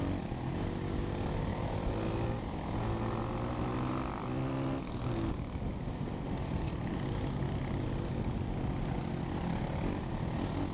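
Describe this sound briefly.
Dirt bike's four-stroke single-cylinder engine running on a trail ride, heard from on the bike itself, its pitch climbing and dropping again and again as the rider works the throttle and gears.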